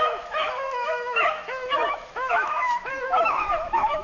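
A pack of beagles baying as they run a rabbit's trail, several hounds' voices overlapping in quick, repeated calls.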